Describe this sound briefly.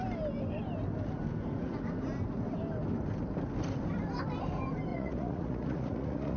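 Steady low rumble of a vehicle's engine and road noise, heard from inside the cabin while it drives along.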